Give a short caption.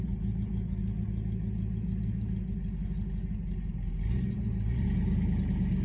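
A big truck's engine running steadily under load as it moves a heavy log.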